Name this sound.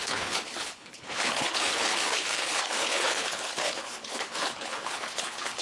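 paper wrapper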